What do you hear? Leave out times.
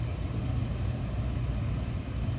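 A steady low rumble runs underneath.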